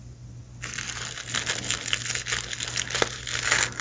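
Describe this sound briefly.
Black tissue paper rustling and crinkling as a wrapped beeswax candle is unwrapped by hand and its sticker seal peeled off.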